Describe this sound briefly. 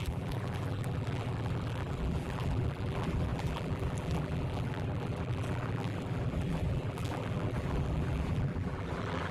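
Snowstorm wind buffeting the microphone, with a vehicle engine humming steadily underneath.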